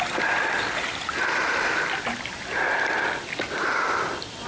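Water swishing softly against a kayak hull in three or four gentle swells, with a few faint clicks.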